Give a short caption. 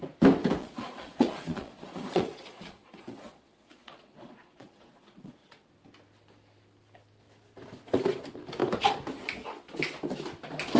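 A golden retriever playing with a cardboard shipping box, pawing, nosing and knocking it about: about five bursts of scraping, rustling and knocking with quieter gaps between them.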